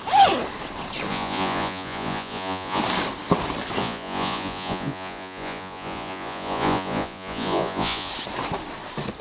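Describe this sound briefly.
Sleeping bag being handled and zipped.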